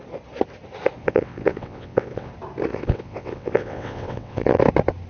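Green-cheeked conure preening, with sharp beak clicks and small crunching nibbles at its feathers. The clicks are scattered, most in the first two seconds, and there is a short rustle of feathers about five seconds in.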